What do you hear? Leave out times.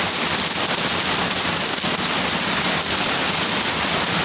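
Steady rain falling.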